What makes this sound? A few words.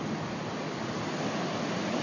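ocean waves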